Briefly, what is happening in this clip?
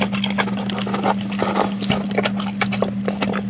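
Dog eating soft rice, beans and chicken from a bowl.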